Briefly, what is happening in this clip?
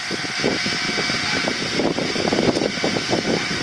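Strong wind buffeting the microphone, over the steady hum of a diesel multiple unit idling while it stands at the platform.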